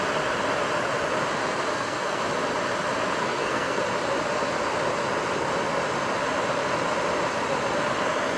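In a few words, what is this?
propane torch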